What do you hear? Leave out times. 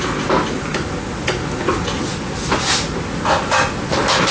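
Scattered light clicks, taps and fabric rustling as fabric is positioned under the presser foot and the sewing machine is handled and adjusted.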